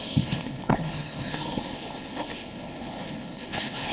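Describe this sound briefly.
Fabric storage bins of folded clothes being pulled out of a small closet shelf: rustling and scraping of cloth, with a few sharp knocks.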